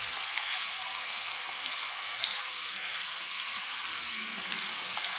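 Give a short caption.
Chicken vegetable rolls deep-frying in hot oil in a wok: a steady sizzle with a few faint pops.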